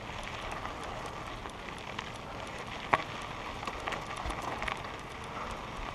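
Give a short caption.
Mountain bike tyres rolling and crunching over a loose gravel trail.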